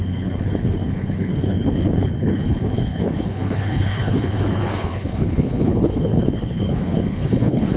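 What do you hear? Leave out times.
Electric 500-size RC helicopter (Align T-Rex 500X) in flight: a steady drone of rotor and motor.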